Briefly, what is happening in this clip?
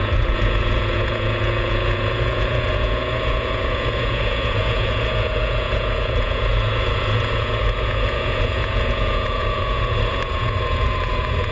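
Motorcycle running at road speed, heard from a camera beside its front fender, with heavy wind rumble on the microphone. The engine note drifts up and down slowly as the speed changes.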